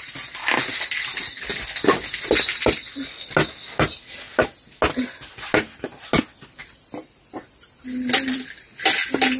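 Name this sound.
cricket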